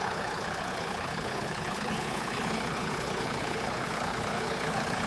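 Jeep Wrangler Rubicon JK engine running steadily at low revs as the Jeep crawls slowly over rutted dirt.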